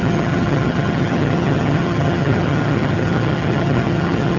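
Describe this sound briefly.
Steady low machine hum with an even hiss underneath, unchanging throughout.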